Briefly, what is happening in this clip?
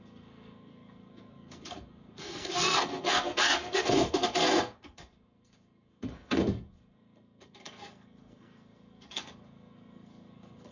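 Hand-tool woodwork.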